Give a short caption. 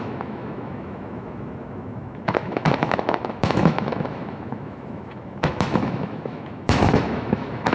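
Aerial firework shells bursting one after another, about twenty sharp bangs at uneven intervals, each trailing off in a long rumbling tail.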